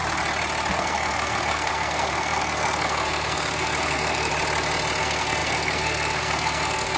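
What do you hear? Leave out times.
2004 Dodge Ram 3500's 5.9 Cummins 24-valve turbo-diesel inline-six idling steadily.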